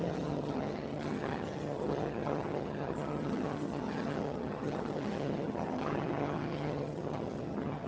Zürich, Semper Aula ETH, Schweiz - Raumklang und Ansprache
In Gedanken an das Massaker in Srebrenica. Vor dem Konzert von Maria Porten "11. Juli 95 Srebrenica.